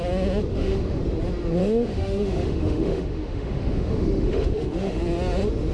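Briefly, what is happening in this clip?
Motocross bike engine, heard from a camera mounted on the bike, revving up and falling away again and again as the rider works the throttle and changes gear on a dirt track.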